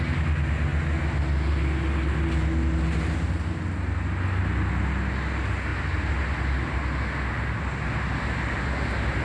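Diesel engine of a Mercedes-Benz double-decker bus running at low speed as it creeps past, a steady low hum that eases slightly about three and a half seconds in, over general traffic noise.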